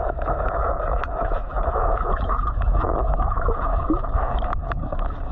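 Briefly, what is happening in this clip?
Underwater sound picked up by a submerged camera: a steady, muffled rumble of water with a constant hum and scattered faint clicks.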